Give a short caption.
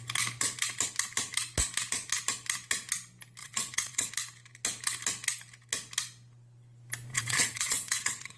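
A manual snap gun (pick gun) firing its needle into a brass pin-tumbler lock.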